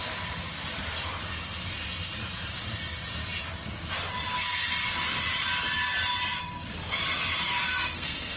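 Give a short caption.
Freight train cars rolling past on the rails with a steady rumble.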